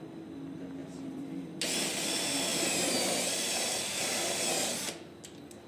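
Cordless drill boring a hole into the edge of a white laminated particleboard panel. The noise starts abruptly about one and a half seconds in, runs loudly for about three seconds with a wavering whine on top, and stops suddenly. A faint steady hum comes before it.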